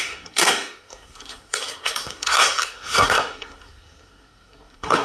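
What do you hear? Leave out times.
Cardboard box and clear plastic packaging tray being opened and handled: irregular clusters of crackling, rustling and plastic clicks, with short quiet gaps between.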